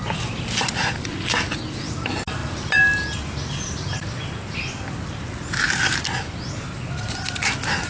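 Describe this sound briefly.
Kitchen knife slicing bell peppers on a thick wooden chopping board.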